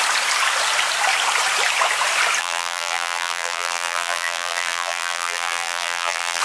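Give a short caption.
Running water: a steady, even rush with a fine patter in it.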